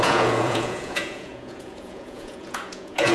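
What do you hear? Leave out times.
Drill press running, its twist bit cutting into a steel plate held in a drill press vise: a steady motor hum under the grinding of the cut.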